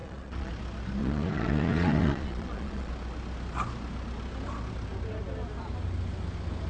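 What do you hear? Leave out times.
Outdoor bridge ambience: road traffic passing over a steady low rumble of wind on the microphone, with scattered voices of people nearby.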